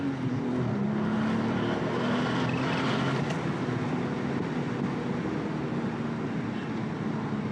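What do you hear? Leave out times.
Stock twin-turbo 2JZ-GTE straight-six of a Toyota Aristo with automatic transmission revving hard for a burnout, heard inside the cabin.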